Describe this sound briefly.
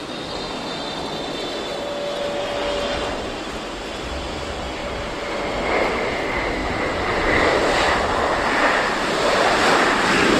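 Boeing 777-300ER's twin GE90 jet engines as the airliner lands and rolls out on the runway.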